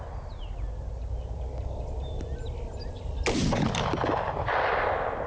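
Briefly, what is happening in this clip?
.350 Legend rifle shots at a steel gong 302 yards away.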